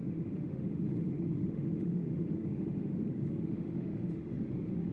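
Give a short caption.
Steady low rumble of an airliner cabin, jet engines and airflow, heard from a window seat during final approach and landing; the level stays even throughout.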